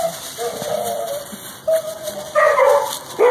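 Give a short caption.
Puppy whining in high, wavering whimpers.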